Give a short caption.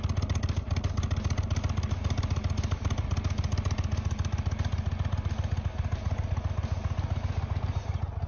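Indian Thunder Stroke 116 air-cooled V-twin of a 2020 Indian Chieftain Darkhorse, idling steadily.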